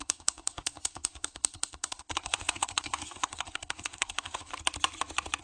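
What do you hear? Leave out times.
Typing sound test on a MelGeek Z70 Ultra 65% low-profile aluminium mechanical keyboard with lubed TTC Blueish White tactile switches and EPBT keycaps.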